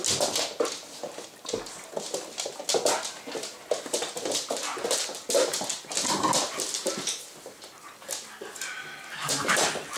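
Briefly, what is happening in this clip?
Two puppies, a Staffordshire bull terrier and a Staffy-cross-husky, play-fighting: short dog vocal sounds over a busy, irregular clatter of claws and paws on a wooden floor.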